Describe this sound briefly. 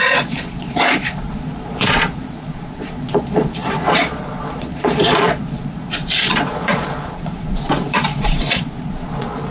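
Fillet knife cutting and scraping a kingfish fillet on a plastic cutting board: a dozen or so short, faint strokes and taps at uneven intervals.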